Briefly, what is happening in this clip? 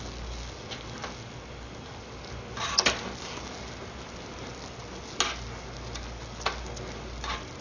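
Small perforated metal skimmer stirring noodles in a tiny aluminium saucepan of boiling water.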